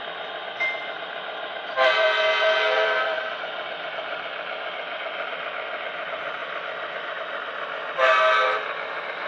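Sound-equipped model diesel locomotive's speaker playing a steady engine sound. The horn sounds a long blast about one and a half seconds in and a short blast near the end.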